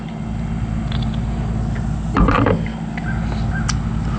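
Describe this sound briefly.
Crow cawing.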